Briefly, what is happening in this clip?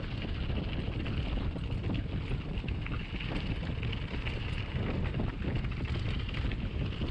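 Wind rushing over the microphone of a mountain bike riding down a rocky gravel trail, with the steady rattle and crunch of the bike and its tyres over stones.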